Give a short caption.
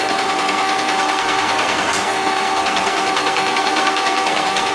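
Pulsed DC TIG welding arc from an EWM Tetrix 300 inverter on thin stainless steel at about 55 amps, with no filler rod: a steady, fast-pulsing buzz and hiss over a steady whine.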